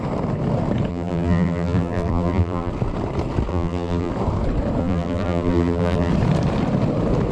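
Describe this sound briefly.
Skateboard wheels rolling over a rough, cracked path, a steady rumbling noise with no letup.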